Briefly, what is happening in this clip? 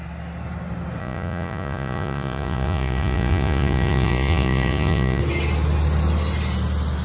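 Sugarcane train's diesel locomotive approaching with its engine running louder as it nears.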